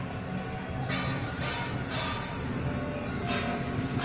Zhongzheng District, Taipei - temple festivals
Traditional temple festivals, Through a variety of traditional performing teams, Binaural recordings, Zoom H6+ Soundman OKM II
Taipei City, Taiwan